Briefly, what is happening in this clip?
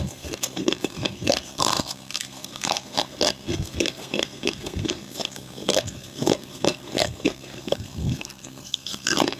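Baked clay pipes, some coated in wet clay paste, being bitten and chewed close to a microphone: dense, sharp crunches throughout.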